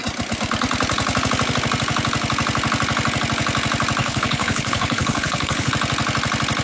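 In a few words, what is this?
pump engine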